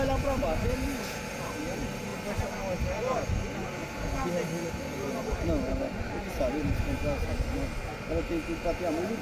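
Background chatter of several people talking at a distance, with overlapping voices and no clear words, over a low steady rumble.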